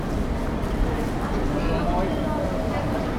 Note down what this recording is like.
Plaza Mayor shopping center in December 2019. From the parking lot, through several aisles, in some stores and back to the car. I made this recording on December 19th, 2019, at 8:16 p.m. I used a Tascam DR-05X with its built-in microphones and a Tascam WS-11 windshield. Original Recording: Type: Stereo, Centro comercial plaza mayor diciembre 2019. Desde el estacionamiento, pasando por varios pasillos, en algunas tiendas y de regreso al coche. Esta grabación la hice el 19 de diciembre 2019 a las 20:16 horas.